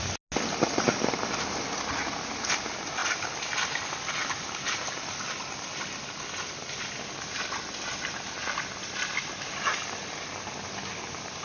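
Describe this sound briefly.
Heavy rain falling steadily.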